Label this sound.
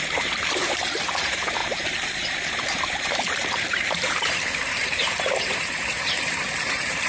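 koi pond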